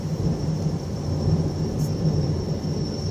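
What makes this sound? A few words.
thunder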